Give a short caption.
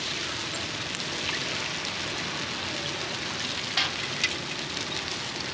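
Batter sizzling steadily in hot num kruok mould pans over a fire.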